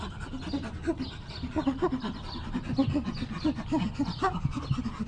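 A quick run of short, low calls from several animals, overlapping one another, with fainter high chirps above them.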